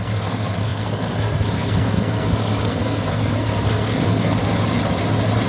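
Tracked rice combine harvester running steadily as it cuts through the paddy: a constant low engine hum under an even rushing noise.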